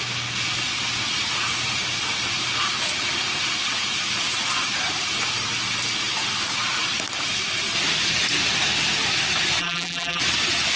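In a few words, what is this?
pouring water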